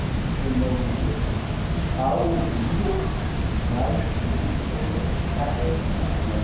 Höchstadt, Deutschland - talk during the small hours
the softness of the recording may not represent the original dynamics of the woman speaking very loudly with nonexistent people during the night, as I could hear her, as I was teaching at the geriatric home in Höchstadt then. She had incredible things to tell, & everybody was made to listen.